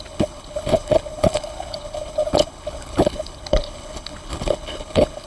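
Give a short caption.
Underwater sound picked up by a camera in its housing.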